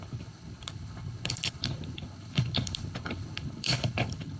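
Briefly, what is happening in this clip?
Small knife carving notches into the rim of a wooden thread spool: faint, irregular clicks and snicks of the blade cutting into the wood.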